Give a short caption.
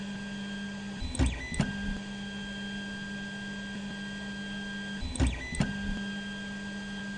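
3D printer stepper motors running with a steady whine as the print head travels.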